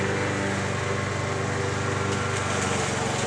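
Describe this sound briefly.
Steady drone of a CSX SD70MAC diesel-electric locomotive's EMD 710 two-stroke V16 as it approaches slowly.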